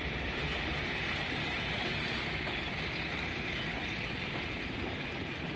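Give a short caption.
Passenger coaches of a departing diesel-hauled train rolling past, the wheels running over the rails with a steady rumble and clatter.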